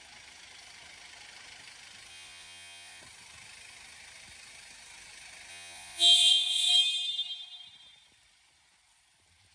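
Steady outdoor background noise as a van rolls slowly, then about six seconds in a loud vehicle horn sounds twice in quick succession and trails off.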